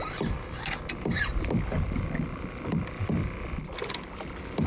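Short knocks and sloshing water against a plastic sit-on-top fishing kayak's hull, repeating about twice a second.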